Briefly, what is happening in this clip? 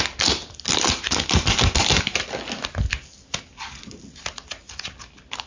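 Fingers pressing and pulling apart fluffy cloud slime, making crunchy crackling and tearing sounds. Single crackles come first.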